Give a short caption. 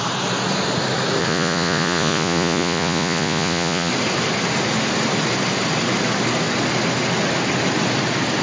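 Steady city traffic noise of running engines, heard from a car in traffic.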